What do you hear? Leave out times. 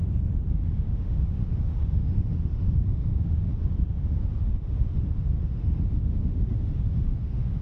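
Wind buffeting an outdoor microphone over surf washing onto a beach, a steady loud rumble.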